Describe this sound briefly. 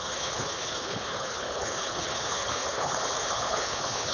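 Hands squeezing and kneading slime, a quick run of sticky clicks and pops.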